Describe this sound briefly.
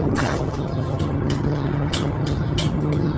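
Outdoor backyard ambience: a steady low rumble with scattered short clicks and chirps, and birds cooing, which PANN files under pigeon or dove.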